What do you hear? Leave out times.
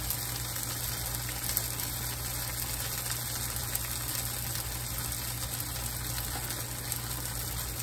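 Yellow squash and onions frying in oil in a skillet: a steady sizzling hiss as they brown.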